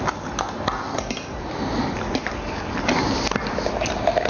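A stainless steel mixer-grinder jar and its lid being handled: scattered clicks and knocks, with no motor running.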